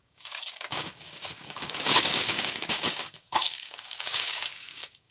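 Small plastic sachets of diamond painting drills crinkling and rustling as they are picked up, handled and sorted, with a few sharper clicks.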